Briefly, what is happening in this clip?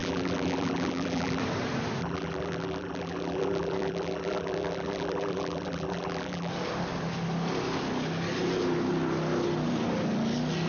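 Powerboats running at speed through the waves, their engines droning over the steady rush of wake, surf and wind.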